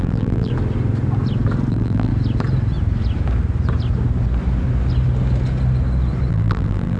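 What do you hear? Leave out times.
A basketball bouncing and dribbled on an outdoor court: scattered, irregular thuds and slaps over a steady low rumble.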